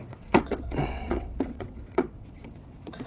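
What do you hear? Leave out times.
Steel sockets and hand tools clinking against each other as they are picked through and handled.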